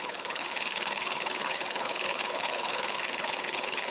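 Demolition derby car engines running steadily, a rough, rapid rattle.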